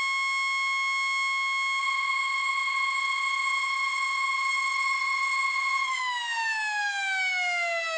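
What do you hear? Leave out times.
Federal Signal Model A electromechanical siren sounding one steady, high single tone.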